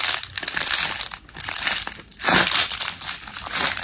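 Packaging wrap crinkling in irregular bursts as a wrapped photography umbrella is handled and unwrapped, with short quiet gaps between; the loudest rustle comes about two and a half seconds in.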